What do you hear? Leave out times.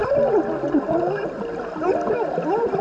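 A woman talking underwater: her voice comes through muffled and warbling, the words hard to make out.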